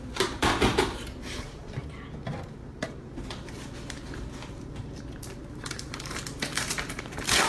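Kitchen handling noise: a few sharp knocks and clicks as ingredients go into a plastic blender jar, then crinkling and rapid clicking of a stand-up snack pouch being handled. The crinkling grows loudest near the end.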